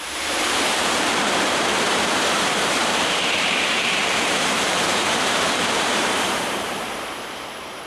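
Shinkansen bullet train passing through the station at full speed: a loud rush of air and wheel noise that builds within about a second, holds steady for about six seconds, then fades as the train clears.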